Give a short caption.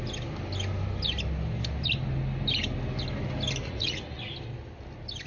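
Budgerigars chirping in short, sharp calls, coming in quick runs at times, over a low steady hum.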